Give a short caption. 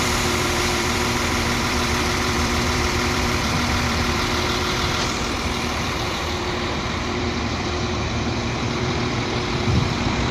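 CAF-built NI Railways Class 4000 diesel multiple unit with its underfloor diesel engine idling steadily, a steady hum with several held tones.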